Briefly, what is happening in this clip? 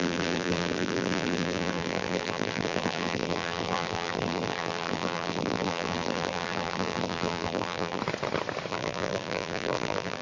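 Rain falling steadily, a dense spray of countless drops with no pause.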